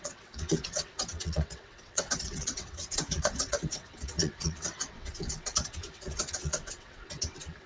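Quick, irregular light taps and clicks of a loaded watercolor round brush being tapped to flick crimson paint spatter onto the paper.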